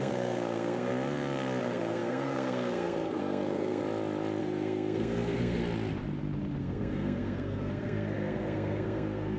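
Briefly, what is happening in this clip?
ATV (quad) engine revving up and down as it is ridden, its pitch rising and falling repeatedly with the throttle.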